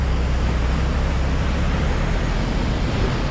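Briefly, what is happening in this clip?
Steady roar of a swollen river's rapids rushing over rocks.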